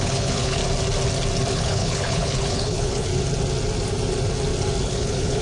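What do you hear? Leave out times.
Chicken skin deep-frying in oil in a small pot, a steady bubbling sizzle, over a steady low hum.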